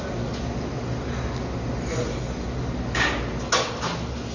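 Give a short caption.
A steady low mechanical hum runs underneath.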